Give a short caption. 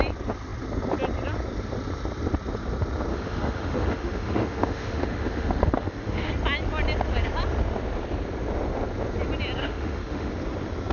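Steady rumble of motorcycle traffic with wind buffeting the microphone, and voices in the background.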